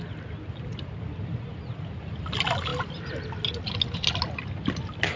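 Water splashing and dripping as a weed-tangled fishing net is hauled up out of shallow lake water. The splashes and drips start about two and a half seconds in and come in a quick, irregular run.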